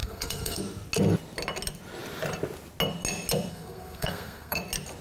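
Steel open-end wrench clinking against the small hold-down nuts and the lathe's compound rest as the nuts are started on their bolts: a string of irregular sharp metallic clinks, some with a short high ring.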